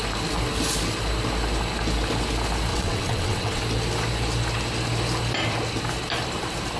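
Thick porridge bubbling steadily at the boil in a stainless steel saucepan while a metal ladle stirs it. Two sharp taps of the ladle against the pan come about five and six seconds in.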